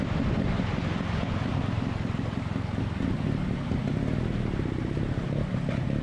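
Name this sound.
motorcycle engine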